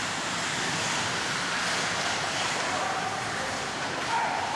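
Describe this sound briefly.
Steady noise of an ice hockey game in an indoor rink.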